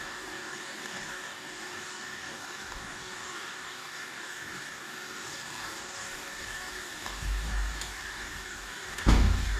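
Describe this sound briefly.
iRobot Roomba 612 robot vacuum running on a tile floor: a steady whir of its vacuum motor and brushes with a high, even whine.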